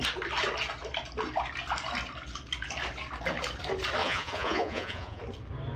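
Water splashing and sloshing in a bathtub in irregular bursts for about five seconds, then dying away near the end.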